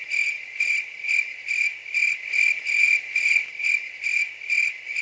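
Cricket chirping in an even rhythm, about four or five chirps a second, with all other sound cut away: a dubbed-in 'crickets' effect for an awkward silence.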